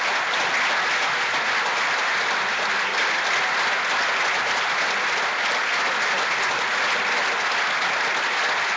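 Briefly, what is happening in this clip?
Audience applauding.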